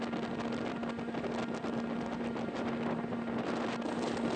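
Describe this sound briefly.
Blizzard wind buffeting the microphone as a loud, even rush, with a steady low hum underneath.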